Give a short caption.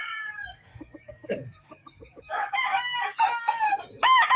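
Gamecocks crowing in their pens.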